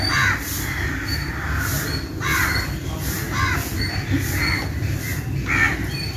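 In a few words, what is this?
crow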